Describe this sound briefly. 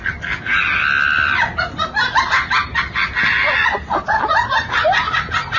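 A person laughing in quick high-pitched giggles, with a few longer high squeals.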